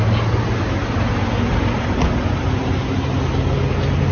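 Semi truck's diesel engine idling steadily, a low hum, with one sharp click about two seconds in.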